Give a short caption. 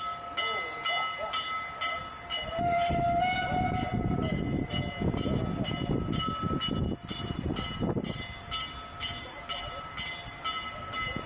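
Small steam tank locomotive approaching with a train of coaches, its exhaust beats coming steadily faster as it nears.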